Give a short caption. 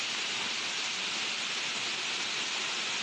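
Waterfall rushing: a loud, steady roar of falling water pouring over rock.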